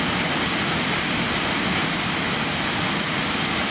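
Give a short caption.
Waterfall rushing.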